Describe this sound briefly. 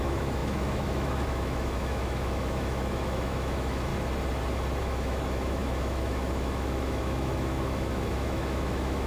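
Cessna 172's piston engine and propeller running as a steady, even drone on final approach.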